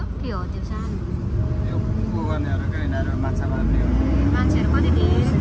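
Low rumble of a moving bus's engine and road noise heard from inside the cabin, growing louder about three and a half seconds in.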